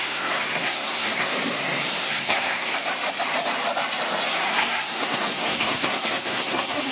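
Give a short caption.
A pressure washer's high-pressure water jet hissing steadily as it sprays a car's bonnet, windscreen and the ground beside it.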